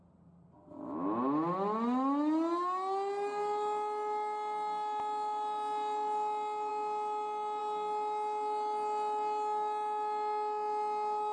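E57 electromechanical siren winding up about half a second in, its pitch rising for two to three seconds and then holding a steady tone: the monthly test alarm.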